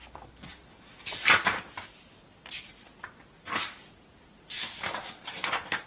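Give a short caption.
Pages of a book being turned: several short papery swishes and rustles.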